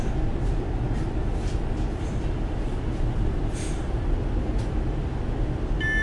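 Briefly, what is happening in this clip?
Newag Impuls electric multiple unit: a low rumble inside the carriage.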